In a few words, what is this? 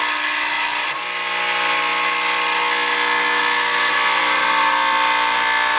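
espresso machine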